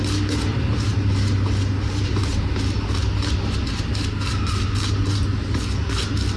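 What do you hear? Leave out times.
King C. Gillette safety razor with a Lord blade scraping through lathered stubble in a quick series of short strokes.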